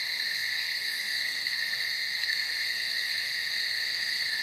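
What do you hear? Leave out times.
Dense, unbroken night chorus of calling animals, heard as a steady high ringing at two pitches that never lets up.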